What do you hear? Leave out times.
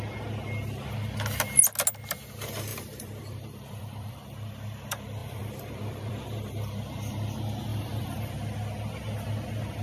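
A heavy truck's diesel engine idling, a steady low drone.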